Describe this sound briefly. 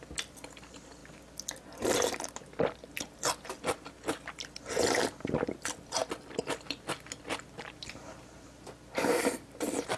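Close-miked eating.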